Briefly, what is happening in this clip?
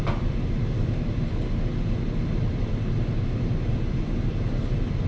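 Steady low rumble of room ventilation.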